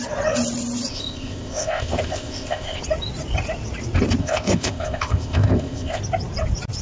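A handheld power tool runs in two short bursts with a steady motor hum, then several knocks and clanks as a steel grill frame is handled and set against the wall. Small chirps sound faintly in the background.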